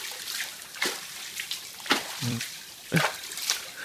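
Shallow, low-running creek water trickling, with a few light splashes. A short vocal sound comes near the end.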